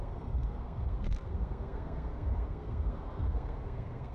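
Low, uneven vehicle rumble, with the rustle of a plastic bag and a zippered chest bag being handled and one sharp click about a second in.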